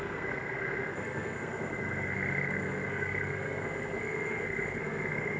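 Ferry's engines and onboard machinery running, a steady hum with several held tones and a faint high whine joining about a second in.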